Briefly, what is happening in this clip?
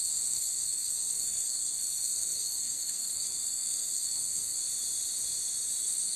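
Steady, high-pitched chorus of summer-evening insects, an unbroken shrill trilling that holds level throughout.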